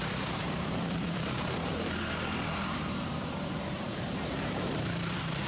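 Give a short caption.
A steady low mechanical drone like an engine running.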